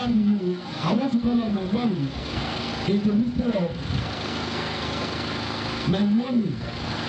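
A man's voice over a microphone in four short phrases, over a steady background hum.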